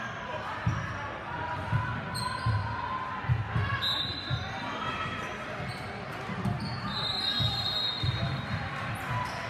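Basketball thuds and footfalls on a hardwood gym court, about once a second, with a few short sneaker squeaks. Indistinct voices of players and spectators echo through the hall.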